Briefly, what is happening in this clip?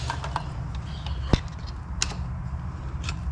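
Scattered small metallic clicks and scrapes of a snap ring being worked into its groove with a small screwdriver, over a stiff spring's retainer in a Chrysler 727 transmission. A steady low hum runs underneath.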